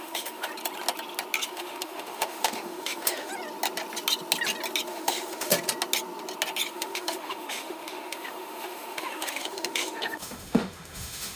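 Hotteok sizzling and crackling in hot oil in a nonstick frying pan over a steady hum, with a metal spatula pressing and turning them. The sizzling stops abruptly near the end.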